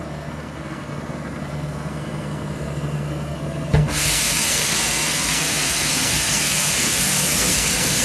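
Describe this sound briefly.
JCB Pothole Pro's diesel engine running steadily.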